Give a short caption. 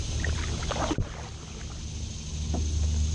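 Kayak paddling on a still creek: a steady low rumble with faint paddle and water sounds.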